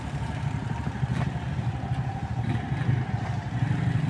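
Car engine running at low speed during a slow driving manoeuvre: a steady low rumble, with a faint click about one and a half seconds in.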